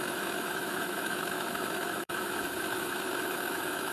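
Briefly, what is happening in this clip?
Milling machine spindle running steadily while a 1 mm carbide dental burr cuts a small V-groove into a metal mould plate: an even whirr with several held tones.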